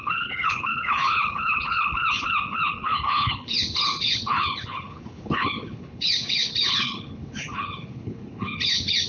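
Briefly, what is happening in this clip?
Animal calls: rapid runs of short, harsh, pitched notes throughout.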